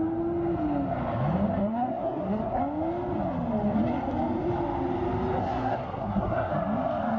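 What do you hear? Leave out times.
Two drift cars drifting in tandem: their engines rev up and down again and again, two notes rising and falling across each other, over a hiss of spinning tyres with some tyre squeal.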